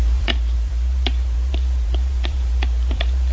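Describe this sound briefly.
A spoon clicking and scraping against a clear plastic shaved-ice cup.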